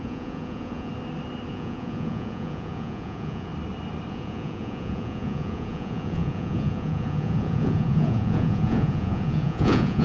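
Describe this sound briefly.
Interior running noise of a TW6000 Stadtbahn light-rail car in motion: a steady hum over rolling wheel noise on the rails.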